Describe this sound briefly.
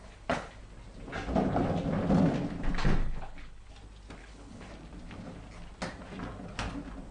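Puppies playing with air-filled balloons on a hard floor: balloons bumping and rubbing, with scattered sharp taps.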